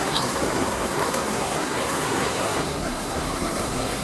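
Mountain stream rushing over rocks in a steady, even wash of water noise. One short, high, rising chirp sounds about half a second in.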